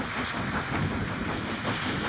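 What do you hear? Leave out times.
Steam locomotive working hard on the steep climb from Grosmont to Goathland: a fast thrash of exhaust beats over a steady hiss of steam, heard from a carriage window close behind the engine.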